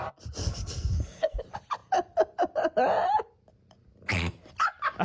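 A cat making a fast run of short, laugh-like calls. They stop for about a second, then a few more come near the end.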